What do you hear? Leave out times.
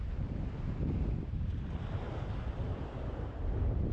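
Wind buffeting the camera microphone in a steady low rumble, over the sound of open water around the boat.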